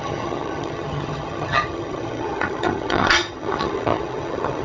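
Metal clicks and knocks of a four-way lathe toolpost being unlocked, turned and clamped by its lever handle, a handful of light clinks and one louder knock about three seconds in, over a steady hum.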